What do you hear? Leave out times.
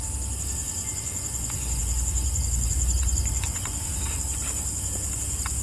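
Night insect chorus of crickets keeping up a steady, finely pulsing high trill, over a low rumble.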